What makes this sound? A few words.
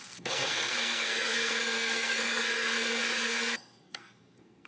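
blender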